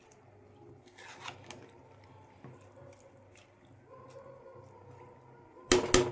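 A steel spoon stirs rice through boiling water in a large aluminium pot, with scraping and splashing over a low steady hum. Near the end come a few loud metal clanks of the spoon against the pot.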